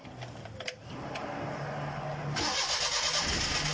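Starter cranking the cold Suzuki Mehran's three-cylinder engine, with a brief drop and a few clicks about a second in before it cranks again. Near the end the sound turns deeper and louder as the engine catches.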